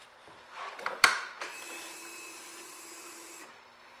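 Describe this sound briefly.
Motorcycle ignition switched on with a sharp click.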